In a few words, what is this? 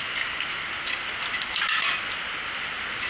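hand tools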